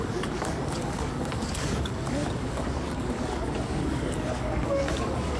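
Street ambience while walking: irregular footsteps on pavement over a steady low rumble, with faint voices in the distance.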